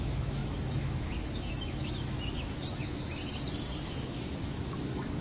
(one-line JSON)
{"title": "Central Park, Helsingfors, Finland - Stream in the midsummer morning", "date": "2020-06-19 08:40:00", "description": "Ambient field recording for Central Park Archives project 2020.\nRecorded with Zoom H4n.", "latitude": "60.23", "longitude": "24.91", "altitude": "27", "timezone": "Europe/Helsinki"}